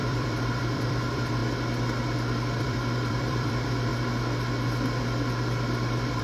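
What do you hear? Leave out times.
Air fryer running with a steady, even hum.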